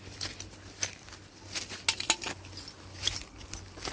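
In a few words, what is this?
twigs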